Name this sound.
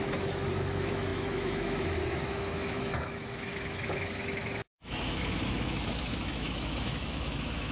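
road traffic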